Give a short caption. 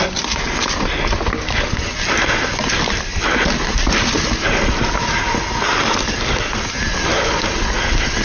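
Mountain bike rolling fast down dirt singletrack: tyres on dirt and leaves, with the bike's frame and drivetrain rattling and knocking over bumps, and wind on the microphone.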